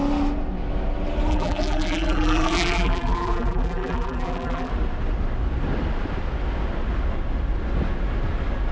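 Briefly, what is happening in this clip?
Cabin noise of a Tesla Model 3 at race pace: steady low road and wind rumble with an electric motor whine rising in pitch as the car accelerates hard out of a corner.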